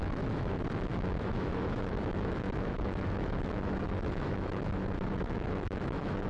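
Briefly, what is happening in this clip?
Heavy, steady wind noise on the microphone over the even drone of a 2010 Triumph Bonneville T100's air-cooled parallel-twin engine cruising at road speed.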